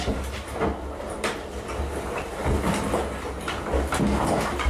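Scattered knocks and thuds of a hotel room door being opened and a wheeled suitcase being handled through the doorway, over a low rumble.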